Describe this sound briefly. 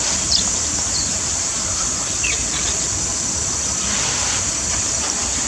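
Wetland birds calling over a steady high hiss.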